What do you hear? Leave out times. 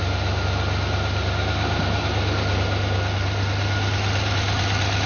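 Turbocharged 5.3-litre LS V8 with an aluminium block, idling steadily just after a restart.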